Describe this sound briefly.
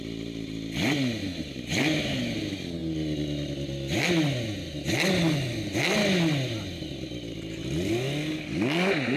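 Go-kart's 1000cc four-cylinder motorcycle engine idling steadily.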